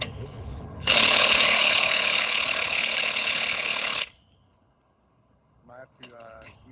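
Cordless impact wrench hammering a nut on a rock crawler's wheel-spacer hub in one continuous run of about three seconds. It starts about a second in and cuts off sharply. The work is the fix for a loose wheel spacer.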